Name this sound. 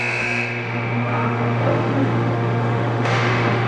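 horn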